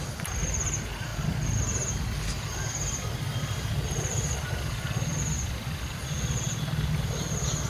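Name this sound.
insect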